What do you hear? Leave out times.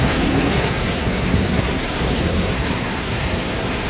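Thunderstorm.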